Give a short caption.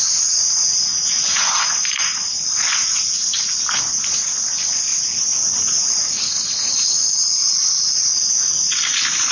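Steady, high-pitched chorus of insects shrilling without pause.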